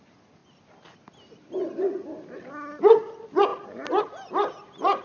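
A dog barking repeatedly, starting about two seconds in and settling into a steady run of loud barks, about two a second.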